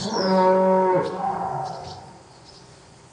Single moo, some bird chirps in background. Matched Stereo Pair (Clippy XLR, by FEL Communications Ltd) into Sound Devices Mixpre-3
barn, cattle, cow, farm, moo, mooing